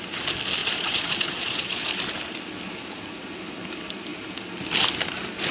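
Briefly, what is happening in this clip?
Plastic candy bag and wrappers crinkling and rustling as a hand rummages through them. The crinkling comes in two stretches.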